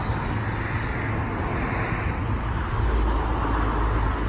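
Steady outdoor background noise with a low rumble that grows stronger about two and a half seconds in.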